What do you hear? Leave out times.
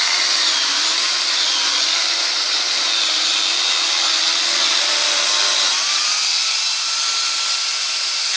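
INTERTOOL DT 2204 electric chainsaw switched on and cutting through a log, running continuously, its motor note wavering as the chain bites into the wood and recovers.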